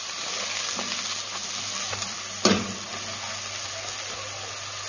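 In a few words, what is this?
frying onions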